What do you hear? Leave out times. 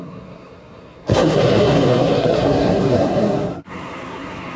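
Hot-air balloon propane burner firing.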